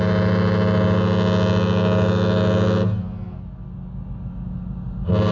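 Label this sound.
ship horn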